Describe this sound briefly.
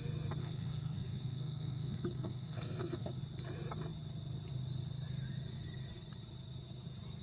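Steady high-pitched drone of an insect chorus.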